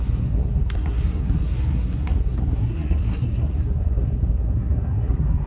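Fishing boat's engine running steadily, a low even rumble, with a few faint clicks about a second and two seconds in.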